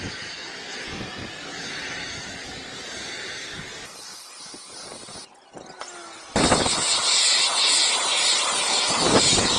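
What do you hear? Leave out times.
Propane shrink-wrap heat gun hissing steadily as it heats the plastic wrap.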